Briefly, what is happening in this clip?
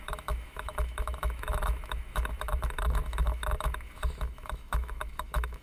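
Mountain bike rolling over a rough dirt trail: dense, irregular rattling and clatter from the bike and its camera mount, over a steady low rumble of wind and vibration on the microphone.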